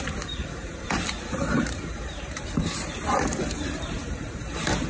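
Thickened horse-bone glue being stirred and folded with a metal paddle in an aluminium pot, the sticky paste working with a few sharp knocks of the paddle against the pot. The glue has reduced to a thick paste and is nearly ready to be poured into moulds.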